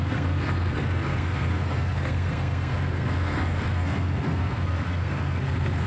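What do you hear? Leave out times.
Steady low drone of heavy offshore platform machinery with a hissing noise over it, unchanging throughout.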